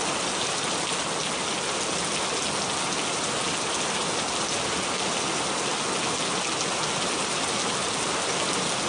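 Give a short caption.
Steady hiss of heavy rain, with a few faint ticks of drops.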